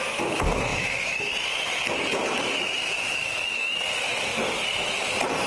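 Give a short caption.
Electric radio-controlled mini cars racing, their motors whining with a pitch that rises and falls as they speed up and slow down.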